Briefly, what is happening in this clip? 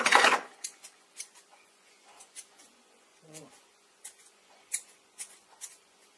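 Pliers and small aluminium parts being handled on a wooden workbench.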